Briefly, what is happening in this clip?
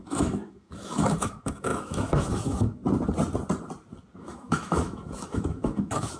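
Cardboard packaging being handled and opened: irregular rustling, scraping and knocks of cardboard flaps and packing.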